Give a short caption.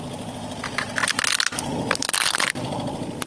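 Hard plastic toys cracking and snapping under a car tyre, a series of sharp cracks in clusters, over the steady hum of the car's idling engine.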